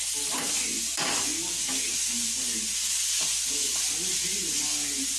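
Ground pork frying in a nonstick wok, a steady sizzle, while a spatula stirs it. The spatula clicks against the pan a little over half a second in, and a few more times near the end.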